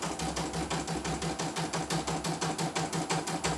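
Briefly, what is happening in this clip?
CNY E900 portable embroidery machine stitching: a fast, even rhythm of needle strokes. This is a test run of the machine after a parts replacement.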